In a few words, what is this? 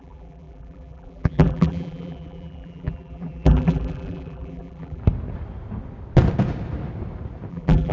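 fireworks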